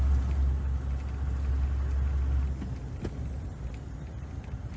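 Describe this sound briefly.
Engine and road noise of a moving vehicle.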